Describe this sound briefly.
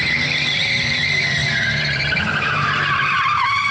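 Holden VB Commodore doing a burnout: the engine is held at high revs while the spinning rear tyres squeal, the squeal sliding down in pitch.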